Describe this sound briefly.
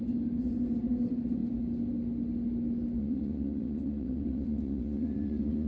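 Airbus A320neo cabin noise while taxiing: its Pratt & Whitney PW1100G geared turbofans at idle give a steady hum over a low rumble.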